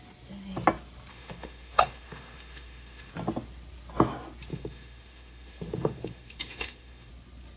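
Metal tongs clinking and knocking against a wire oven rack and a platter as pieces of grilled pork rib are lifted and set down: a string of sharp clicks and knocks about a second apart.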